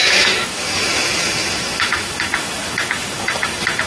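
A short soft noise at the start, then about ten faint, light clicks at an uneven pace over the last two seconds.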